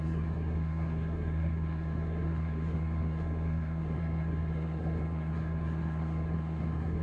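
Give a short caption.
Steady cabin drone of an Airbus A319 jet airliner in flight, heard from inside the cabin: engine and airflow noise with a constant hum of several steady low tones that doesn't change.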